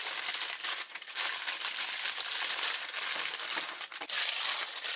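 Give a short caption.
Plastic bag and bubble-wrap packaging crinkling loudly as it is pulled and crumpled off a salt lamp's base.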